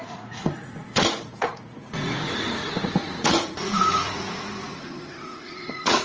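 Pneumatic nail gun firing: three sharp clacks, about a second in, midway, and near the end.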